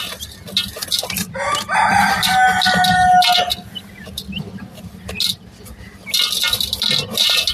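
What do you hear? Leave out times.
Young grey francolins in a metal basin of dry soil.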